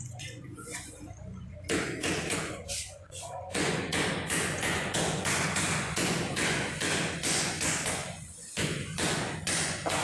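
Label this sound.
tile tapping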